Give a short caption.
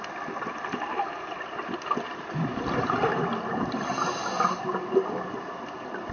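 Underwater sound picked up by a diver's camera.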